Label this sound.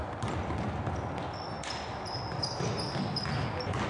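scoreboard buzzer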